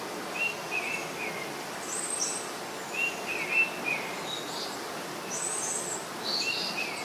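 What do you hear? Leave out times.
Small birds chirping, many short repeated chirps over a faint steady hiss.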